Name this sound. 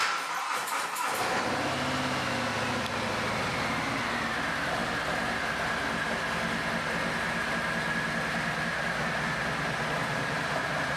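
motorcycle engine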